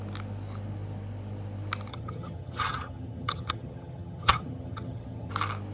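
Hard plastic clicking and scraping as a plastic toy truck is handled and turned over in the hands: a handful of separate knocks and short rubs, the sharpest about four and a half seconds in, over a steady low hum.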